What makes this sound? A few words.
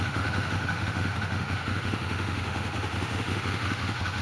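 UTV engine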